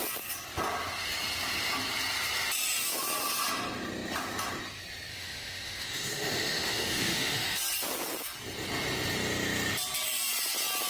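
Cordless angle grinder with a cutting disc slicing through sheet-metal roof flashing. The sound changes character several times as the disc bites into the metal and eases off.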